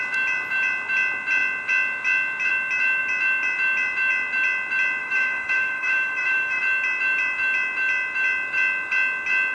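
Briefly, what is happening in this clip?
Railroad grade-crossing warning bell dinging in a steady, even rhythm, the signal that a train is approaching.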